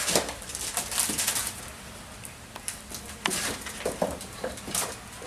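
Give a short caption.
Cavapoo puppies moving about on a tile floor: scattered, irregular clicks and patters of paws and claws, with scuffling as they play with toys.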